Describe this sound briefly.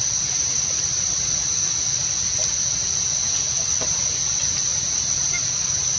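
Insect chorus making one unbroken high-pitched drone.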